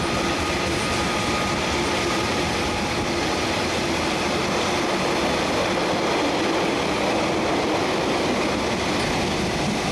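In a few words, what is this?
freight train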